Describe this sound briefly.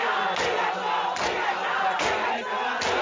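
Crowd of bare-chested men doing matam.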